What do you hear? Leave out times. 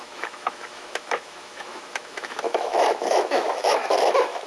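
Metal skylight flashing's sill apron being pressed and formed against a corrugated metal roof panel, making scraping and crinkling sounds.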